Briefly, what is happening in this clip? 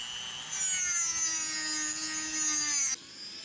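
Handheld rotary tool with a sanding drum whining at high speed as it sands rust off the steel frame of an antique gun.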